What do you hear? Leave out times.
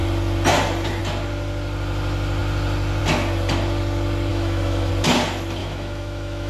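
Diesel engine of a CAT 279D3 compact track loader running steadily while its BH130 backhoe attachment is worked hydraulically, with four short, loud surges of noise as the boom and bucket move.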